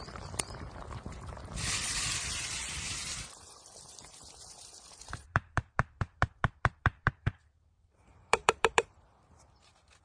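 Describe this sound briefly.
Food sizzling in a hot pan over a campfire, in two loud spells of hiss that start and stop suddenly.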